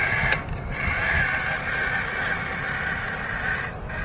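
Electric motor and gearbox of a Huina RC dump truck whining steadily as the truck drives over sand, the whine dropping out briefly twice.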